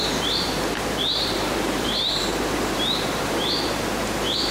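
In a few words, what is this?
bird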